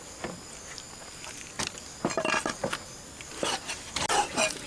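Meat cleaver chopping raw beef on a thick round wooden chopping board: a few scattered knocks, the loudest a quick cluster about halfway through.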